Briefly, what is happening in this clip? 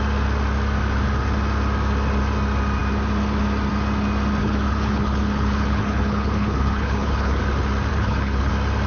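Tractor engine running at a steady speed with an even, unchanging pitch.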